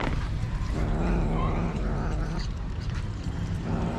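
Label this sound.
cat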